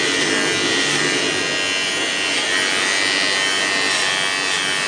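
Electric pet hair clipper buzzing steadily as it trims the fur on a dog's muzzle.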